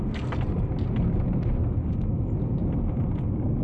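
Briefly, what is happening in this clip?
Car engine and tyre rumble heard inside the cabin while driving over rough, cracked and patched pavement. Scattered clicks and rattles come through the steady noise.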